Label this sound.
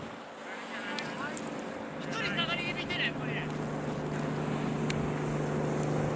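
engine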